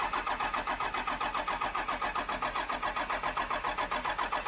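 Dodge Ram 2500's 5.9 Cummins inline-six diesel being cranked over by the starter in a steady, rapid, even rhythm without firing. Fuel is reaching the injection pump, but the injection lines might have air in them.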